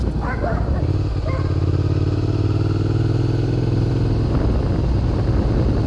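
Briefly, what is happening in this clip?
Suzuki SV650's V-twin engine running under way, heard from the rider's seat.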